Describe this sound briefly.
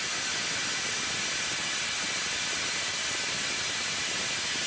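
Kjellberg CNC plasma torch cutting through thick metal plate: a loud, steady hiss from the arc and its gas jet.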